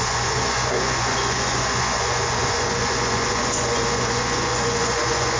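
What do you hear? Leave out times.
Powered dental instrument running steadily in the patient's mouth, a continuous whine and hiss with a few faint clicks.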